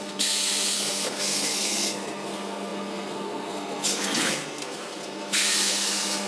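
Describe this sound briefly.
Automatic clay-cutting machine on a pug mill running with a steady motor hum.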